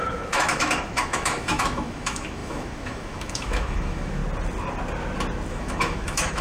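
Irregular metal clicks and knocks as burner parts of an old gas range are handled and fitted back in place by hand, bunched near the start and then scattered.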